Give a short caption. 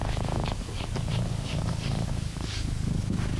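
British Shorthair cat purring steadily while it is brushed, with the short scratchy strokes of the brush through its fur.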